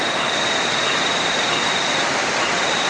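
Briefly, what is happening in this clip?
Heavy rain falling steadily, an even hiss.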